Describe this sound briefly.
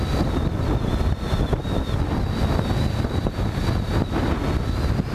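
Heavy wind rushing over a helmet-mounted action camera's microphone at road speed, over the steady running of the motorcycle underneath.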